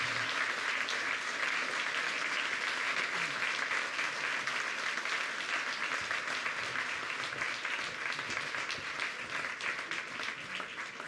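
Theatre audience applauding, a dense steady clapping that fades out near the end.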